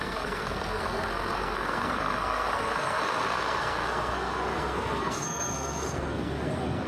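00 gauge model train running past on the track: a steady rolling rumble of wheels on rail that swells as the coaches come close, with a brief high-pitched tone about two-thirds of the way in.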